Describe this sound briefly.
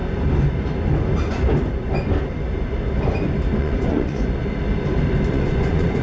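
Inside a moving passenger train carriage: the steady rumble of the wheels on the track with the clickety-clack of rail joints.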